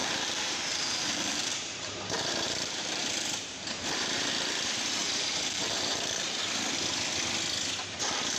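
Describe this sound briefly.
Arc welding on an aluminium scaffolding frame.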